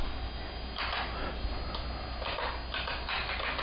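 Keys being pressed one after another to work out a calculation: light, sharp clicks in small irregular clusters, the densest run near the end.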